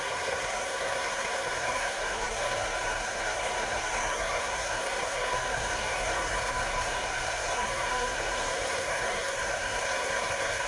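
Genmitsu Z5-1 galvo fiber laser running a fill engraving on black acrylic: a steady rushing noise with a thin, even whine.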